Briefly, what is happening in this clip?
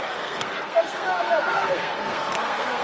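Bodies slamming onto a wrestling ring's canvas with heavy thuds.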